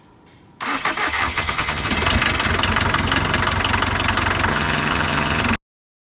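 VW T4 van's turbo-diesel engine, which has a failed head gasket, starting about half a second in and then running steadily. The sound cuts out for a moment near the end, then carries on.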